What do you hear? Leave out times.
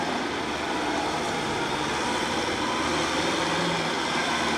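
Kubota M6040SU tractor's diesel engine running steadily under load in deep mud.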